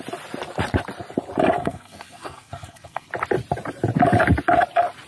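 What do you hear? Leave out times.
Leaves and fern fronds brushing and rustling.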